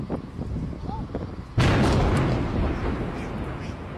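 Demolition explosive charges at the base of a tall concrete tower: a few light pops, then about two seconds in a sudden loud blast that trails off into a long fading rumble as the tower starts to topple.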